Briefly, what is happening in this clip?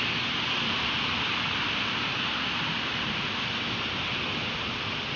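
Steady wash of distant city traffic noise, with a faint low hum early on and no distinct events.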